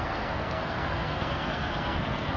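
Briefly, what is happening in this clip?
Train of tank wagons rolling slowly round a curve, propelled by a 1958 Krupp fireless steam locomotive: a steady rumbling noise, with a faint thin tone that comes and goes.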